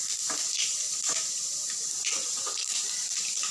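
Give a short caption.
Panch phoron seeds sizzling in hot mustard oil in a kadhai: a steady hiss dotted with many small pops and crackles.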